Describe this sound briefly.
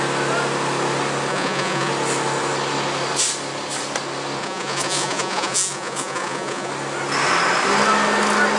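A steady machine hum holding several unchanging tones.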